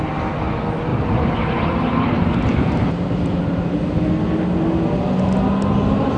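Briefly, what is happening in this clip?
Heavy diesel truck engines running as big semi-trailer transporters drive slowly past, a steady low rumble.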